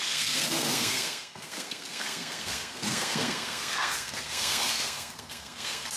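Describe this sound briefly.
Large cardboard boxes scraping and sliding across a truck's cargo floor and being handled, with a few knocks.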